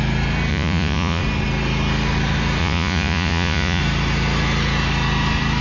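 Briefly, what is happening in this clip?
John Deere riding lawn tractor's small engine running steadily under load as it tows a heavy truck chassis through wet grass.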